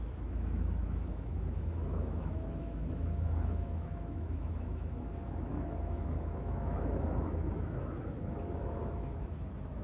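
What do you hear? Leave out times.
Crickets trilling steadily in a high, finely pulsing chirr over a low rumble.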